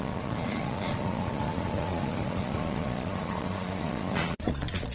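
A steady mechanical hum with a constant low tone that cuts off abruptly about four seconds in. After the cut, egg and minced meat begin sizzling faintly in a frying pan.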